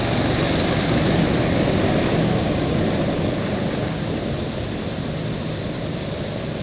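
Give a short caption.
Road traffic on a mountain highway.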